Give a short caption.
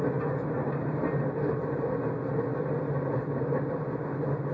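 Lowered 1994 Buick Roadmaster wagon's undercarriage dragging on the pavement while driving: a steady metal-on-asphalt scraping grind over the car's road noise.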